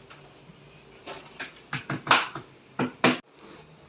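Hammer tapping a nail into the wall: a run of light, sharp knocks, about eight in two seconds, the last two loudest.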